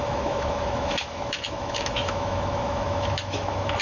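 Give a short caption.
Socket ratchet and wrench clicking and clinking as bell housing bolts are run up on a Chevy 350 small-block, over a steady background hum.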